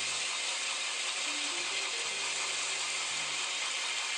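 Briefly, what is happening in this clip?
Belt grinder's abrasive belt grinding the bevel of a stainless steel knife blade held in a bevel jig: a steady, even hiss.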